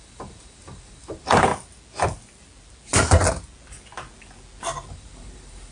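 Plastic mounting piece being pried and worked off the plastic end tank of a BMW E46 radiator: a scattered series of hard plastic knocks and clicks, the loudest cluster about three seconds in.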